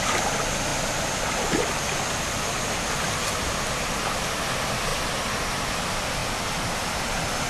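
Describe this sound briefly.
Stream water rushing and splashing over rocks in a steady, even rush, with a thin high-pitched tone held above it.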